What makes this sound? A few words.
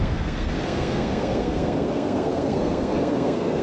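ocean surf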